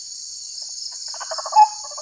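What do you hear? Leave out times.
A white-breasted waterhen (ruak-ruak) call played through a loudspeaker as a trapping lure.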